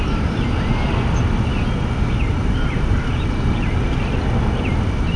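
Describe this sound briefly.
Wild birds chirping and calling in many short notes over a steady low hum.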